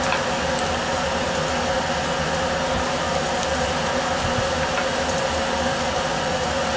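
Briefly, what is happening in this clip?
Coconut pieces frying in coconut oil, the oil foaming and sizzling steadily over a faint steady hum.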